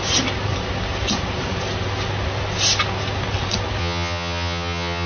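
Cards from a Katina fortune-telling deck being drawn and laid on a tabletop: about four faint, soft swishes and taps over a low steady hum.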